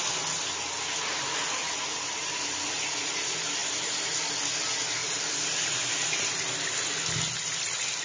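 Kitchen tap water running steadily and splashing onto raw chicken pieces in a steel bowl in a stainless steel sink: the chicken is being washed.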